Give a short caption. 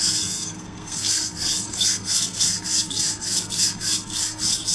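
Kitchen knife being sharpened by hand, its blade stroked back and forth on a whetstone.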